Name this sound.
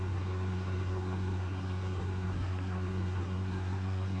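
dozer engine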